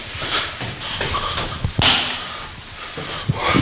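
A man breathing hard as he climbs stairs, out of breath from the climb, with footsteps and a sharp knock about halfway through.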